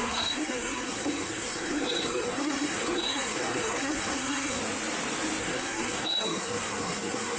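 Inhemeter CIU keypad beeping as prepaid token digits are keyed in one at a time: five short, high beeps at uneven gaps of one to three seconds, each marking one digit entered. A steady low background noise runs underneath.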